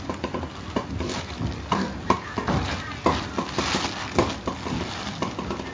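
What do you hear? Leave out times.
Kitchen clatter: scattered knocks and clinks of dishes and utensils over a noisy background.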